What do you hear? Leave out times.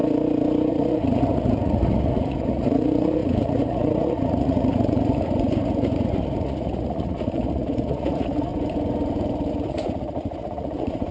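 Honda CRF450X four-stroke single-cylinder dirt bike engine under way, revving up and down over and over with the throttle.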